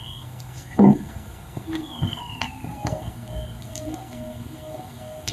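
Sony car stereo head unit handled during reassembly: one sharp knock about half a second in, then a few faint clicks. Faint gliding whistles and a faint tone pulsing about twice a second run underneath.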